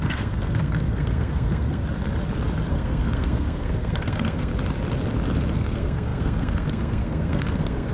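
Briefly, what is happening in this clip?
City street ambience at a busy road junction.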